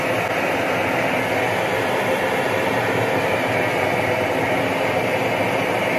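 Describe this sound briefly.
Steady rushing noise of a high-output gas wok burner at full flame, with a faint steady hum in it.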